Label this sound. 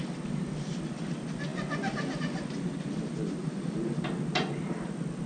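billiard balls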